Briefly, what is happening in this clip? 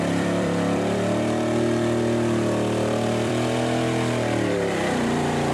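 Lifted Chevy pickup mud truck on tractor-tread tires wading through a muddy river, its engine revving up and down several times, with water and mud splashing and churning around the tires.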